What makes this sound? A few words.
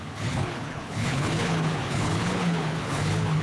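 car engine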